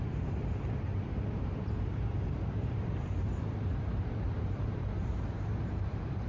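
Steady low rumble of city background noise, distant traffic with a faint steady hum under it.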